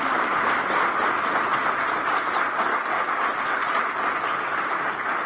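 Audience applauding: dense, steady clapping from a roomful of people, easing slightly near the end.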